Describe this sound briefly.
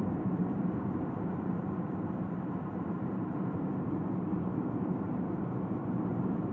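Steady drone of a car driving along the road, heard from inside the cabin.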